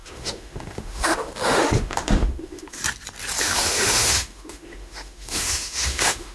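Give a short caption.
Cardboard shipping box's tear strip being pulled off, ripping in a series of short tearing bursts.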